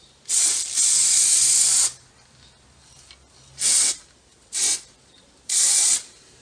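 Aerosol spray can of rust primer being sprayed in five hissing bursts. Two come close together near the start and last about a second and a half in all, followed by three short ones.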